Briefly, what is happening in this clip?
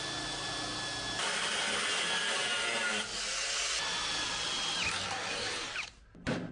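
A power tool running loudly in two long stretches, each with a steady whine over a rough hiss.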